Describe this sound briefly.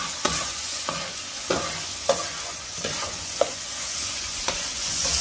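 Rice, squid and squid ink frying in a steel paella pan over a wood fire, a steady sizzle with a spatula scraping and tapping the pan again and again as it is stirred.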